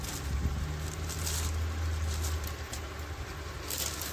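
Rustling handling noise as folded cloth suit pieces are moved about, over a steady low hum.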